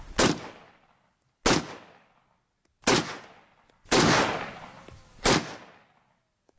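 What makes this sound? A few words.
rifle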